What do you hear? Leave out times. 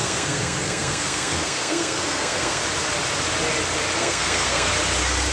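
Heavy rain pouring steadily onto a flooded street, with voices in the background.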